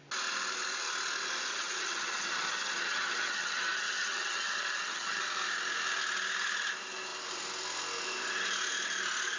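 Handheld power cutting tool running steadily as it cuts through the steel exhaust H-pipe. It starts about a third of a second in and dips briefly about seven seconds in.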